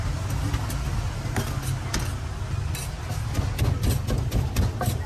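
A wooden pestle pounding in a mortar to make papaya salad: a few scattered knocks, then steady strokes about two or three a second from a little past halfway, over a steady low rumble.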